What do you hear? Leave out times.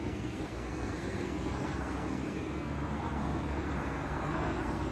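Street traffic.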